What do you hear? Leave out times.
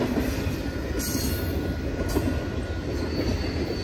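Double-stack intermodal freight train's container well cars rolling past: a steady rumble of steel wheels on the rails.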